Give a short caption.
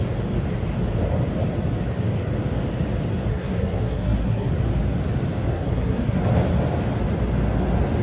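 TTC Line 2 subway train heard from inside the car while running in the tunnel: a steady rumble of wheels on rail with a faint motor whine that comes and goes.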